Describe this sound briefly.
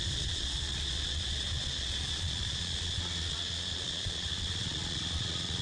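Steady, high-pitched drone of a forest insect chorus, unbroken throughout, over a low rumble.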